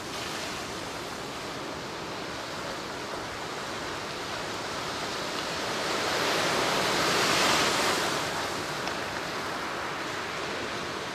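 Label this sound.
ocean surf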